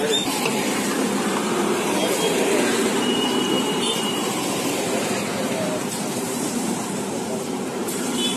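Malpua batter sizzling and bubbling as it is ladled into a large wok of hot oil and deep-fries, with steady street noise of voices and traffic around it.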